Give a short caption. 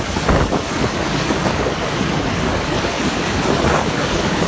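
Hurricane-force wind rushing past a high-rise and buffeting the microphone.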